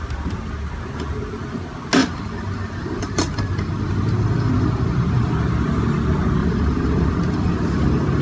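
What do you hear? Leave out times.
Screwdriver turning small screws in a plastic laptop-cooler fan housing.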